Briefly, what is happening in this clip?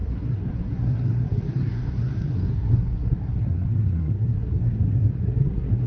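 Steady low rumble of a car being driven, heard from inside the cabin: engine and tyre road noise.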